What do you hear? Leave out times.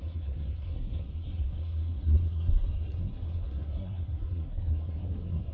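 Car driving along a road.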